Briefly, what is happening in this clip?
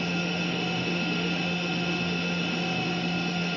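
Steady electrical hum with several constant tones, unchanging throughout; no shot or other event is heard.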